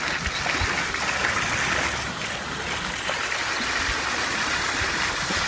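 Steady splashing rush of water from a small fountain aerator spraying up into a pond, with a low, uneven wind rumble on the microphone.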